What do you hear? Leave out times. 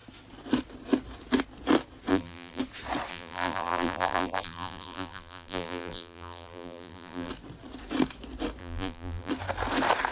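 Crushed ice dusted with matcha powder being bitten and chewed, a fast run of crisp crunches.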